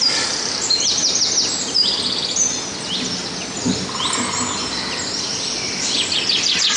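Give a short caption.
Birds chirping and calling throughout.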